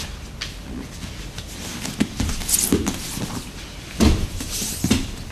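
Two grapplers rolling on a padded training mat: dull thumps of bodies landing on the mat, the loudest about two and a half and three and a half seconds in, with scuffing between them.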